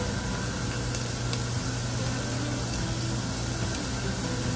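Diced onion and minced garlic frying in butter in a pan over medium heat, a steady gentle sizzle.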